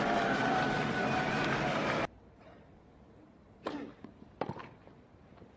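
Busy crowd chatter and voices in a tennis arena that cut off abruptly about two seconds in, followed by a quiet court where a tennis ball is struck sharply three times during a rally.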